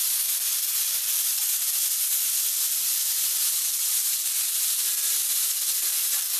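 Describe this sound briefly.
Thin slices of beef and pork belly sizzling on the non-stick domed grill plate of an electric tabletop Thai grill and hot pot (mu kratha), cooking without added fat.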